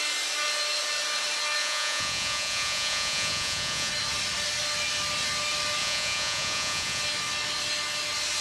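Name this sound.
paint sprayer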